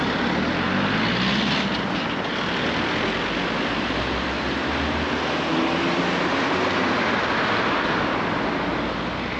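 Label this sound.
traffic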